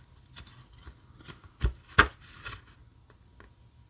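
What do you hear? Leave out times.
A folded paper quick-start leaflet being handled and unfolded: crisp paper rustling and scraping in three bursts, with a couple of sharp snaps in the first one.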